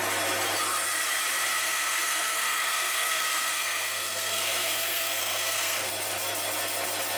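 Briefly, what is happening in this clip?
Band saw running and ripping the cuts for an open mortise in a timber rail: a steady rasp of the blade through the wood over a low motor hum, with a higher whine that comes and goes a few times.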